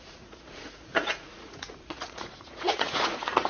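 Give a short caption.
Rustling and light knocks of a nylon camera backpack being handled, its pockets rummaged through.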